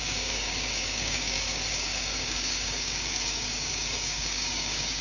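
Automatic pencil sharpener assembly machine running: a steady mechanical whir with a high hiss and a low hum, from its vibratory bowl feeders and assembly stations.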